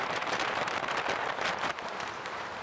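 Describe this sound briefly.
Moving bus: wind rushing and buffeting the microphone at an open window, over the bus's engine and road noise.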